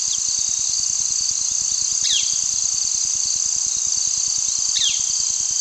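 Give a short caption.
Steady high-pitched insect chorus, like crickets.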